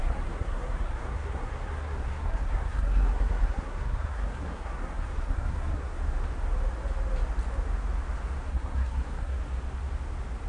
Atmosphere of a garden, Saint-Girons, France - Garden of an old house, St GIRONS, FRANCE.
Quiet atmosphere in the garden of an old house, in 6 avenue Galliéni, St Girons, France. Birds, and cars far away.